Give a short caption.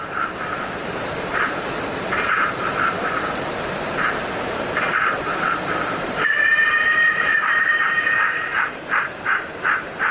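Sound-fitted model steam locomotive playing through its small onboard speaker.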